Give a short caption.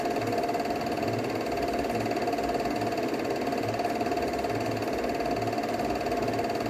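Steady mechanical whirring and clatter, typical of an 8mm cine projector running while the film is played.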